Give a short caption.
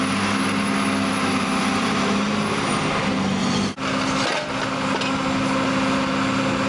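Scrap-handling machine with a lifting electromagnet running steadily: a loud, even drone of engine and hydraulics, with a few clanks of scrap metal as the magnet carries its load.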